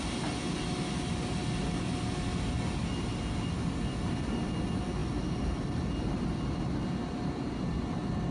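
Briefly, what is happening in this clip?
Shibayama Railway 3500-series electric train standing at the platform with its onboard equipment running steadily.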